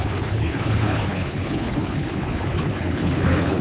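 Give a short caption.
Steady low rumble of road traffic.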